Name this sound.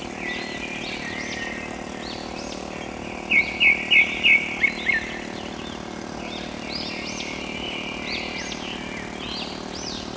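bird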